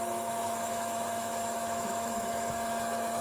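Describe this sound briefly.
Electric hot-air popcorn popper running.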